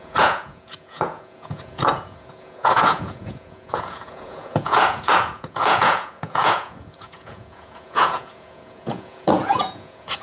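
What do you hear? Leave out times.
Large kitchen knife cutting peeled raw potatoes into chunks on a plastic cutting board: irregular sharp knocks of the blade striking the board, often several in quick succession, with short pauses between.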